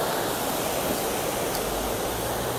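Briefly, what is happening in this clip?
Floodwater of a swollen river rushing fast and turbulent past a concrete bank, a steady, even roar of water.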